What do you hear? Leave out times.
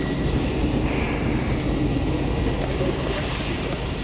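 Fire hose spraying water from a pistol-grip nozzle onto a burning lorry cab: a steady rushing spray over a constant low rumble, with a faint steady high tone.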